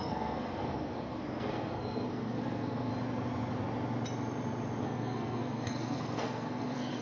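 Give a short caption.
Hydraulic press power unit running steadily with a low hum, as steel sprocket blanks are handled in the die, with a few sharp metal clinks.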